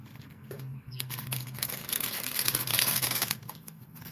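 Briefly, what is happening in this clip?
Current noodles' plastic seasoning sachets being torn open and crinkled as the spice powder is shaken out over the noodles. There are two bursts of rustling.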